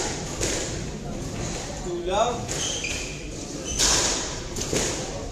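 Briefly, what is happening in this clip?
Squash rallies: repeated sharp thuds of the ball struck by rackets and hitting the court walls, coming in quick irregular runs, with voices between points.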